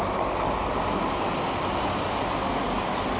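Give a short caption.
Steady rushing noise of wind blowing across the microphone, with the level swelling and dipping slightly.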